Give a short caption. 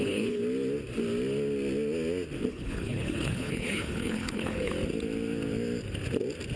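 Dirt bike engine heard close up from on board while riding, its pitch climbing and dropping again and again as the throttle is opened and closed.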